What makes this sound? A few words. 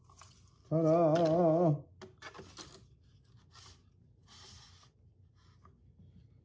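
voice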